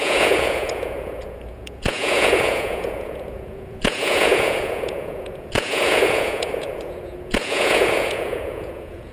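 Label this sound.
pistol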